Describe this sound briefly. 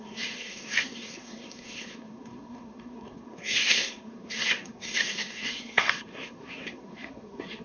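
A spoon stirring and scraping pancake batter in a plastic mixing bowl as flour and egg are worked into a thick batter.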